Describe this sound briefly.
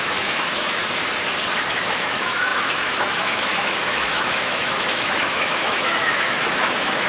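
Dense, steady rain texture played from an Omnisphere 2 patch built from field-recorded night rain.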